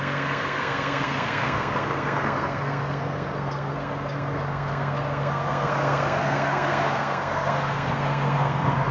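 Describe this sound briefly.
Diesel engine of a railroad maintenance-of-way locomotive crane running with a steady low hum as it slowly hauls gondola cars along the track. Road vehicles pass close by several times, each rising and fading as a swell of tyre noise.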